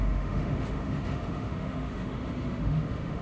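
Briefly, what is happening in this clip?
Electric freight locomotive running under way, heard from inside the cab.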